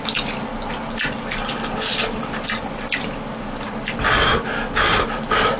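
Instant ramen noodles in broth being eaten: small wet clicks and drips of chopsticks and tongs in the bowl, a few short slurps about four and a half seconds in, then a long, loud slurp of noodles near the end.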